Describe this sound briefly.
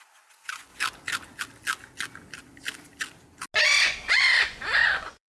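Blue-and-yellow macaw squawking.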